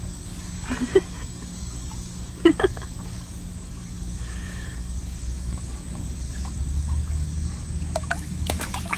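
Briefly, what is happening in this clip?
Pool water gently lapping and sloshing around a wading dog, over a low outdoor rumble, with a few short sharp sounds.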